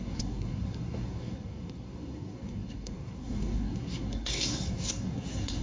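The black cover of an M.2 SSD USB enclosure being slid on and pressed into place over the drive: a few faint ticks, then, from about four and a half seconds in, a run of scraping rubs and sharp clicks.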